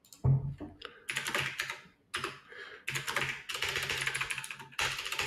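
Computer keyboard being typed on quickly in several short bursts of rapid keystrokes while shell commands are entered.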